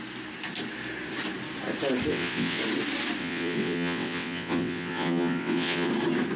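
Plastic film wrapped around a refrigerator crinkling and rustling as it is handled and shifted into place, with several sharp knocks and bumps from the appliance being moved.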